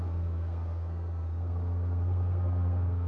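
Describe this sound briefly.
Mercedes-Benz CL63 AMG's naturally aspirated 6.2-litre V8 on its stock exhaust, heard from inside the cabin while driving at low revs.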